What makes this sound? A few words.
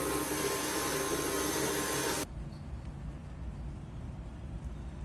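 fan motor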